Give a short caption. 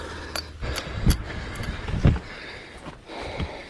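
Mountain bike clattering and rattling over rough, rocky ground.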